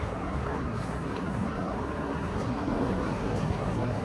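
Steady city street ambience: a low, even rumble of road traffic with no distinct events standing out.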